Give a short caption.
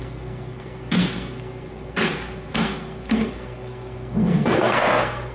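A heavy knife chops and knocks into a giant bluefin tuna's head.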